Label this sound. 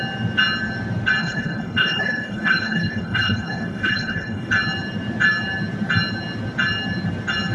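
train bell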